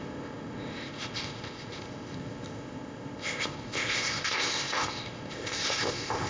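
Paper rustling as hands handle the pages of a book, with a louder stretch of crinkling and a sharp crackle about four and a half seconds in.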